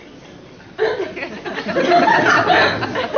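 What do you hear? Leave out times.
Studio audience laughing.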